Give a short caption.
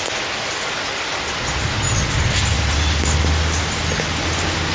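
Rain falling with scattered sharp drips, while ruby-throated hummingbirds give a few short, high squeaky chips.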